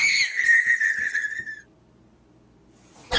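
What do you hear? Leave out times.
A young man screaming.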